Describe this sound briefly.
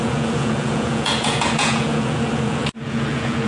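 A cooking utensil scraping and tapping against a nonstick frying pan as a vegetable filling is stirred, giving scattered clicks and scrapes. Underneath, a steady low mechanical hum.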